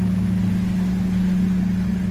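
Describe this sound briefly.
Boat engine running at a steady, even pitch, over the rush of churning wake water.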